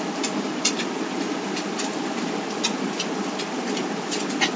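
Irregular small clicks and scratches of fingers and fingernails working at a small painted wooden ornament cutout, cleaning up stray paint, over a steady low room hum.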